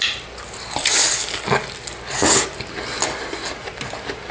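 Biting into a crispy buttermilk fried chicken drumstick and chewing: a few crackling crunches of the crust, the loudest about two and a half seconds in.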